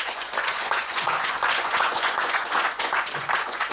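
Audience applauding, a dense run of hand claps that thins out and fades near the end.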